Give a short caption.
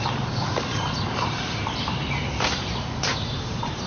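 Outdoor street ambience picked up by a phone's microphone while walking: footsteps and scattered clicks, with a few short bird chirps.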